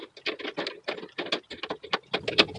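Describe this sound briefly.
Pliers clicking and scraping against a steel nut and bolt as the bolt on a garden cart's axle bracket is tightened by hand, in short irregular taps and knocks.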